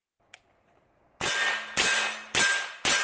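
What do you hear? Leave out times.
Suppressed AR-15 rifles firing supersonic rounds: the suppressors muffle the muzzle blast but each bullet still cracks.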